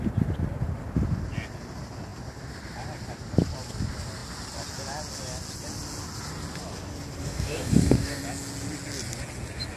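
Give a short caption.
Steady wind noise on the microphone in open air, with faint murmured voices and a few soft handling bumps.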